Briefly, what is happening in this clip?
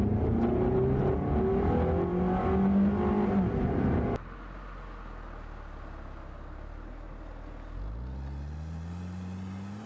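Car engine and road noise heard while driving.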